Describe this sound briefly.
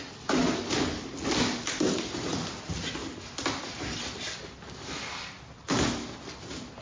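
A taped cardboard box being cut and pulled open by hand: tape slit and torn, cardboard flaps scraping and bending, and the contents rustling. The sound comes in irregular spells of scraping and crackling, with a few sharper knocks.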